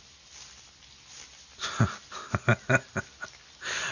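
A man's deep, breathy chuckle: a short run of quick laugh pulses starting about halfway through, then a breath near the end.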